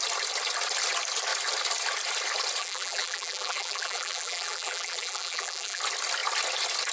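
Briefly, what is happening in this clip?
Water from a two-tier wooden barrel fountain falls in a steady stream from the spout and splashes into the pool in the lower barrel: an even, continuous splashing that does not change.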